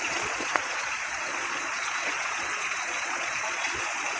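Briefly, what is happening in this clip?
Steady rush of flowing rainwater, with a couple of faint clicks.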